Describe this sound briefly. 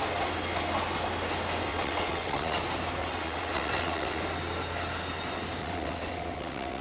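Japanese level-crossing bell ringing in a quick repeating ding while a JR East E233-series electric commuter train approaches and passes.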